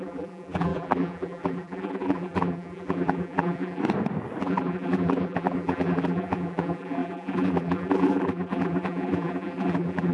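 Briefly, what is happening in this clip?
Aerial fireworks display.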